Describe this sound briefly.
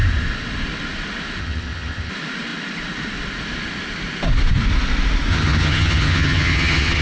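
Steady rushing of a whitewater rapid pouring over a rock ledge into a hole.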